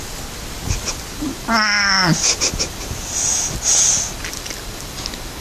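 A Siamese cat meows once, about a second in: a single call just under a second long that drops slightly in pitch at the end. Just before it, there is a short rustle of fabric as the cat comes out from under a jacket.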